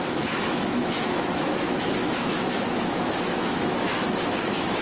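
Steady, loud mechanical running noise of a fishing trawler's engine and deck machinery.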